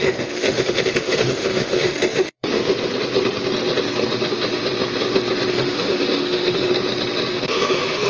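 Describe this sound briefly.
Electric countertop blender running hard, crushing ice with lemon juice and sugar into frozen lemonade.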